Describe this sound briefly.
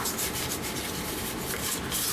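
Baseball cards rubbing and sliding against each other as a stack is thumbed through card by card.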